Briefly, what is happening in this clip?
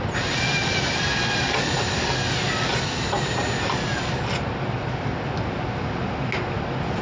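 Hand-held electric drill boring a pilot hole through thin sheet metal.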